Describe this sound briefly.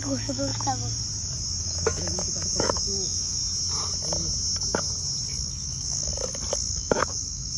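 Crickets chirping in a steady, high-pitched drone, with scattered small clinks and taps of cooking utensils.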